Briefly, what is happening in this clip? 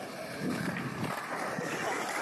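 Skateboard wheels rolling and carving on a smooth concrete bowl.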